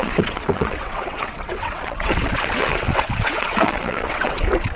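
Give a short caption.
Water splashing and sloshing around a fishing kayak in an irregular wash, with sudden louder splashes.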